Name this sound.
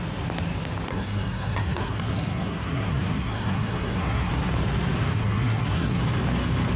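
background noise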